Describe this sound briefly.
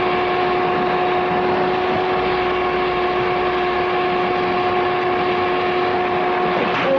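Electric hair-growing heat-lamp cap (a 'Calorocap') switched to high, giving a loud steady electric hum with a hiss underneath.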